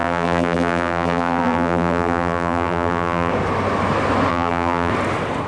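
Street traffic on a city boulevard at night, with a car passing close by that grows loudest about one and a half seconds in and then fades.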